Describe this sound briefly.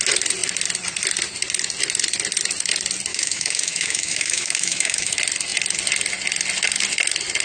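Fishing reel being cranked to retrieve a lure, giving a fast, even clicking.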